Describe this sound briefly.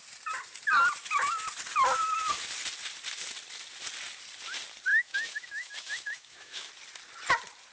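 Pack of hunting hounds baying and barking in scattered bursts, several voices overlapping at different pitches, as they give tongue on a chase. A steady high hiss runs underneath.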